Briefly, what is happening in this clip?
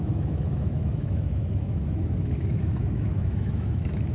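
Motor vehicle engines running in a steady low rumble.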